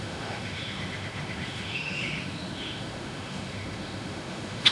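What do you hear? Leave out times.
Songbirds chirping and calling on and off over a steady low background hum.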